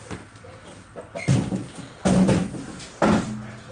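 Cardboard boxes of trading cards being handled and set down on a table: three sharp knocks and scuffs, about a second apart.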